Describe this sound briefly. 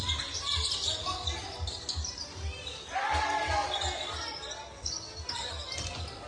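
Basketball game in play on a wooden gym court: repeated dull thuds of the ball and feet on the floor.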